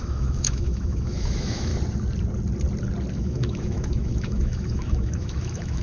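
Wind buffeting the microphone as a steady low rumble, with small sea waves washing against the rocks of a breakwater.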